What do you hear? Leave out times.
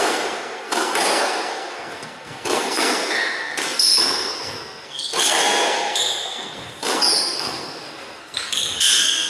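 Squash rally.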